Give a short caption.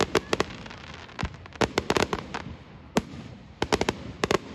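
Aerial fireworks going off in a fast, near-continuous barrage of bangs and crackles.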